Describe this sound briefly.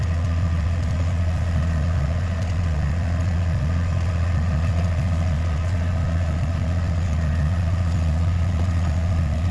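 Compact tractor engine running at a steady speed as it pulls a bed-forming plastic-film layer along at a slow walk, a constant low drone.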